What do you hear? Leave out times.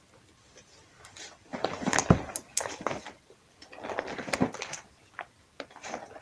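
White Elmer's glue slime being kneaded and stretched by hand, making faint, irregular sticky squishes and small pops and clicks.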